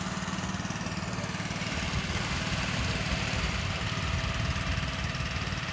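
Small fishing boat's motor running steadily, a low hum that holds one pitch.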